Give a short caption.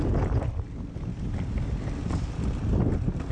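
Wind buffeting an action camera's microphone on a Kona Process 153 mountain bike riding fast down a stony dirt singletrack, over a steady rumble of tyres on the trail.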